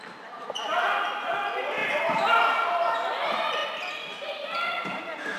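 Voices calling and shouting across an indoor sports hall during a floorball game, with a few short knocks from play on the court.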